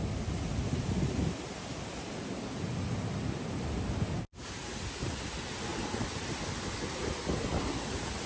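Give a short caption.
Steady roar of a monsoon-swollen waterfall in full flow, a dense rushing noise with a heavy low rumble.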